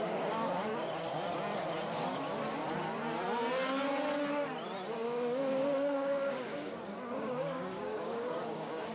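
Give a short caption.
Radio-controlled short-course race trucks running laps, their motors' pitch rising and falling over and over as they speed up and slow down around the track.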